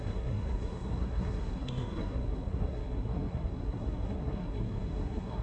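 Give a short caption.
Steady low rumble of an underground metro station platform.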